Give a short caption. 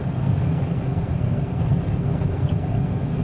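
Boeing 737 Classic cockpit during touchdown and landing roll: a loud, steady low rumble of engine and runway noise.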